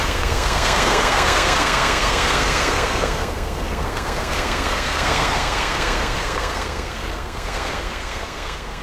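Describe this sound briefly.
Waves washing against a rock embankment in several surges.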